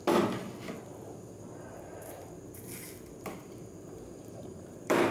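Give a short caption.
A plastic lab bottle and its screw cap being handled on a bench: a brief scrape.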